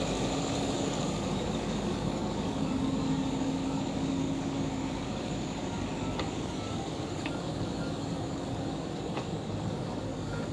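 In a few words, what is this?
diesel engine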